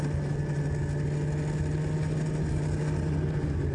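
Ski-Doo snowmobile engine running at a steady cruising speed, its pitch held even, with wind and track rush heard from the rider's seat.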